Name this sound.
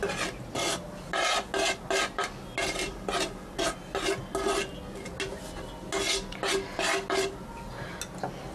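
plate scraping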